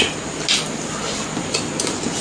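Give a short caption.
Close-up eating sounds.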